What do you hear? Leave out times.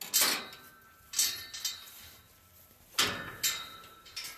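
Red steel livestock panel gate of a lamb pen clanking as it is handled and opened, several sharp metal clanks with a short ring.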